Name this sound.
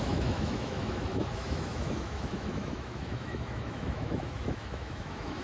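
traffic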